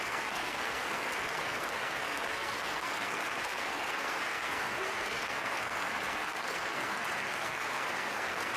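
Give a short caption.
Concert audience applauding.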